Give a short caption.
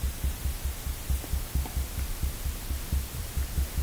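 Fingertips tapping on the collarbone in EFT tapping: a quick, even run of soft, dull thumps.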